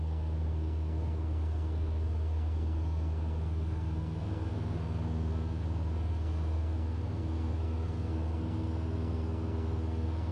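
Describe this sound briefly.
Light Cessna aircraft's piston engine and propeller running loud and steady.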